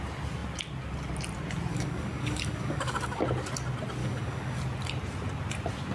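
People chewing and biting pizza, with scattered short mouth clicks and smacks over a steady low background hum. A brief voiced sound comes a little past two and a half seconds in.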